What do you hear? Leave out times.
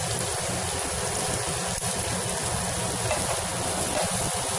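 Chopped onions and green chillies sizzling in hot oil in a non-stick pan, stirred with a wooden spatula, frying towards golden brown. A kitchen chimney runs steadily behind it.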